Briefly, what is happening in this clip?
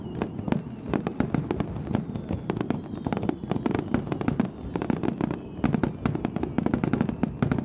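Starmine fireworks barrage.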